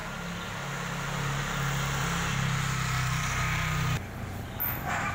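A low mechanical hum grows louder for about four seconds and then cuts off suddenly. A single sharp click follows.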